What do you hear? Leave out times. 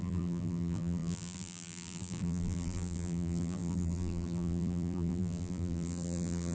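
A steady low engine rumble.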